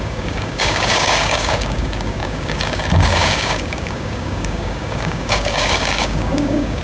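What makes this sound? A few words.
parchment paper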